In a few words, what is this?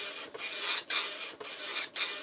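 dot-matrix printer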